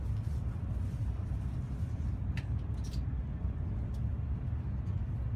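Steady low rumble of a Shinkansen N700-series bullet train running, heard inside the passenger car, with a few faint clicks about halfway through.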